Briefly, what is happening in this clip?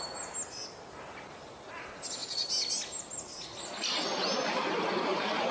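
Birds calling: short, high chips in quick little clusters, over a steady outdoor hiss.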